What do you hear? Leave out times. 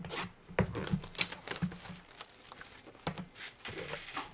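Foil trading-card pack wrappers crinkling and tearing, with sharp irregular clicks and rustles of cards being handled and set down on the stacks.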